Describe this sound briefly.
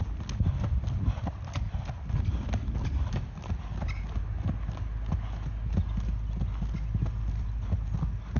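American Saddlebred gelding's hooves striking the sand arena footing under saddle.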